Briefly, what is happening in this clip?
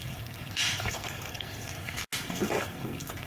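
Spicy chili sauce ladled from a metal ladle and dripping and trickling onto a tray of chicken feet. A few short sharp clinks are scattered through it.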